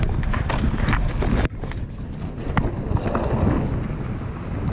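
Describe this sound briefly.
Diamondback mountain bike rolling fast down a dirt trail over leaf litter: tyre crunch and a rapid clatter of rattling clicks from the bike, under heavy wind rumble on the microphone.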